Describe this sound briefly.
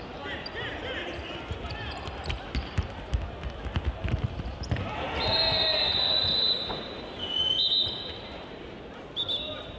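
A football being kicked and bouncing on a sports-hall floor, sharp irregular knocks, over indistinct voices of players and spectators echoing in a large hall.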